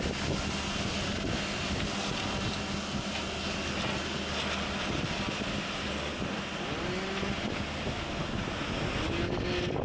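Wind buffeting the microphone, with the faint whine of a small electric tricopter drone's motors and propellers flying overhead.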